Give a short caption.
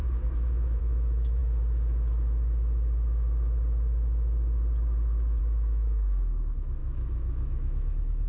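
2021 Subaru WRX STI's turbocharged 2.5-litre flat-four boxer engine idling with a deep rumble through its stock quad-tip exhaust.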